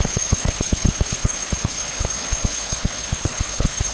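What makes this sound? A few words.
electrical static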